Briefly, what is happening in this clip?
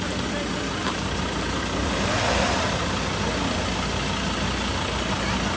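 Ford Endeavour's diesel engine idling steadily, a low even hum.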